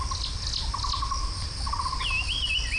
Pasture Yen Family, 埔里鎮桃米里 - Bird sounds
Bird sounds
Binaural recordings
Sony PCM D100+ Soundman OKM II
Puli Township, 水上巷28號, 28 April 2016